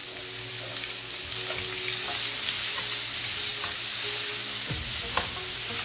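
Chopped onion and crushed garlic sizzling in hot olive oil in a nonstick frying pan, stirred with a wooden spatula that scrapes across the pan; the sizzle grows louder about one and a half seconds in, and the spatula knocks against the pan a couple of times near the end.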